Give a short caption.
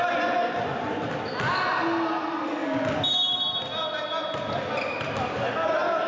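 Echoing basketball-gym hubbub: players' voices overlapping, with a basketball bouncing on the hardwood floor and sharp knocks of play.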